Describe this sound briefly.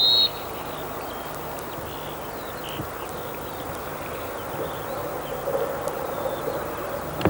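Small birds chirping continuously over an open field.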